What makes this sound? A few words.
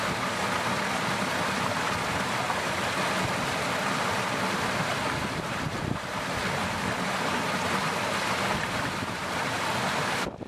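stream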